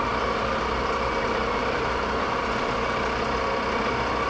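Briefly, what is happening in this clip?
Martin metal lathe's spindle running at 1500 RPM during a turning pass on a small part: a loud, steady machine whine made of several fixed tones.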